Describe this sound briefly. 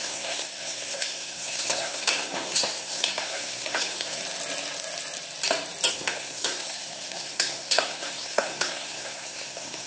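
Chopped onions sizzling as they fry in oil in an open pressure cooker, being browned.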